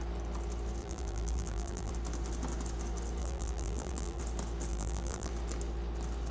Cachoeira, Bahia, Brazil - O ar da sala
Grava;áo realizada com PCM dentro da sala de aula com o som do ar condicionado e o barulho de uma bolsa se abrindo.